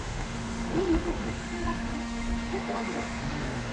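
Indistinct voices of people talking in the background, with no clear words, over a steady low rumble and a faint steady hum.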